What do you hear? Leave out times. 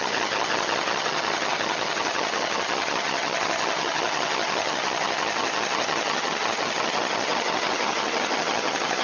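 Fiber laser engraving the steel face of a sledgehammer head: a continuous, rapid crackle as the pulsed beam ablates the metal.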